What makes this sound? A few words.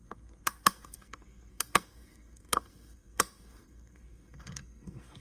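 pry tool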